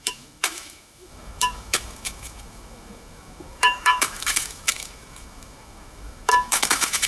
Sound effects > Natural elements and explosions
falling cone metal
Falling cone to the metal barrier
cone, falling, forest, metal